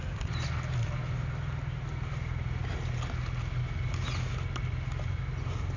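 Knife and hands skinning a large raw seer fish: soft scraping and tearing as the skin is peeled from the flesh, with a few light knife clicks, over a steady low rumble.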